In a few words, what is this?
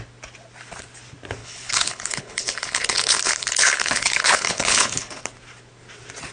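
card pack wrapper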